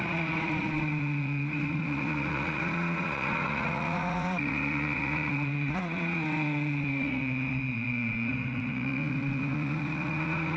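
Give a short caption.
Single-cylinder four-stroke engine of a YCF 125cc pit bike at race pace, its pitch climbing through each gear and dropping sharply at every shift, with slower falls as it slows for corners. Wind rumbles on the onboard microphone.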